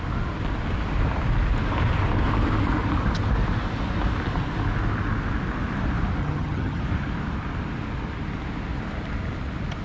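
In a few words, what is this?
wind noise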